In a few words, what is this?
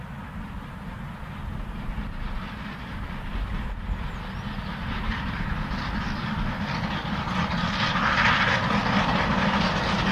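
steam train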